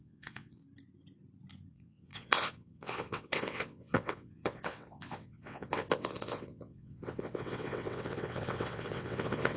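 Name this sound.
tweezers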